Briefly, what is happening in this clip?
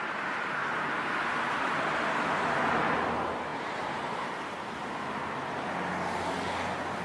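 Road traffic: vehicles passing.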